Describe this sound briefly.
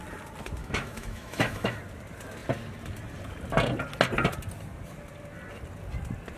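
Scattered metal clinks and knocks from a large aluminium idli steamer pot and its perforated plate as a whole marinated goat carcass is set down on it and pressed into place by hand.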